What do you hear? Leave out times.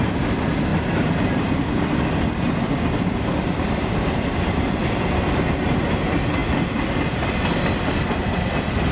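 Freight train cars (boxcars and centerbeam flatcars) rolling past: the steady noise of steel wheels on the rails, with repeated wheel clicks.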